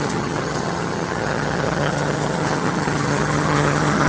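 Honda GCV170 single-cylinder four-stroke engine on a self-propelled Honda HRN216 lawn mower running steadily while mowing. It grows a little louder near the end as the mower comes closer.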